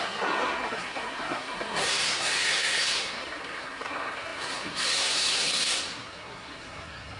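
Loud hissing noise that swells strongly twice, about two seconds in and again about five seconds in.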